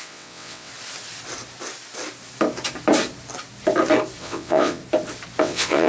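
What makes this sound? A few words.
dog brush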